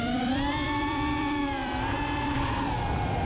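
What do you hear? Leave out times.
FPV racing quadcopter's brushless motors and propellers whining, the pitch swooping down and back up several times as the throttle changes, over a steady rushing noise.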